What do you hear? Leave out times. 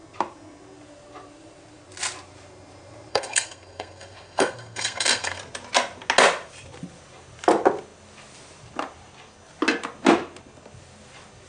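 Irregular clicks, knocks and short clatters of small objects being handled on a kitchen counter, with brief rustles between them.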